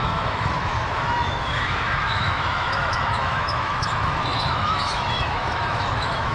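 Volleyball tournament hall at full play: a steady din of many voices echoing in the large hall, with volleyballs being struck and bouncing on the courts and short high squeaks scattered throughout.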